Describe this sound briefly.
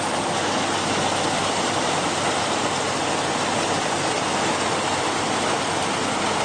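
NS-920 4x4 combine harvester running while it cuts and threshes a standing crop: an even mechanical noise that holds steady throughout.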